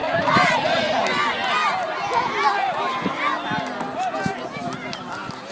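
Many voices of youth football players and spectators shouting at once, raised and high-pitched, overlapping with no single speaker standing out; the noise eases off over the last couple of seconds.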